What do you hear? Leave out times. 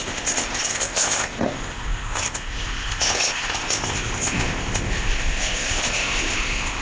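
Metal clicks and clinks as chrome luggage-rack brackets are handled and fitted under a motorcycle top case.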